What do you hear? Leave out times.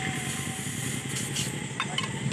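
Compressed air hissing into a 1000-20 truck tyre through an air hose on its valve, over a low steady rumble.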